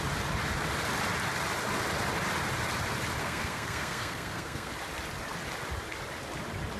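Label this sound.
ocean waves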